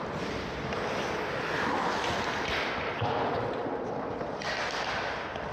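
Hockey game in play: a steady wash of rink noise with a few sharp clacks, the loudest about three seconds in.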